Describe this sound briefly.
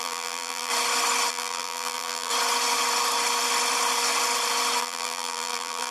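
Small metal lathe running with a steady whine, turning a round aluminium workpiece while a hand-held tool is pressed against it.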